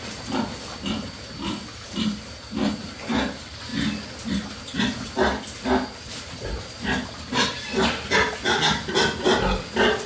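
A pen of fattening pigs grunting as they feed on fresh greens: short low grunts about two a second, several animals together, getting louder from about seven seconds in.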